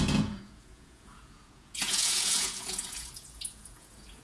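Water poured into a fish bowl: a short pour of under a second, about one and a half seconds in. It follows a brief knock right at the start.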